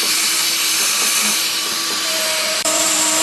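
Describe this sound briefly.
Electric angle grinder with a sanding disc running steadily while wood is sanded against it.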